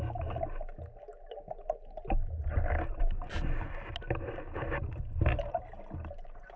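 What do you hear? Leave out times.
Muffled underwater noise as a freediver swims: water rushing and gurgling against the camera.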